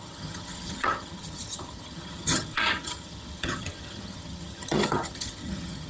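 Scattered brief taps and rustles as raw onion slices are laid one by one into a round aluminium tray, fingers and onion touching the thin metal; about five light knocks, the sharpest about two and a half seconds in.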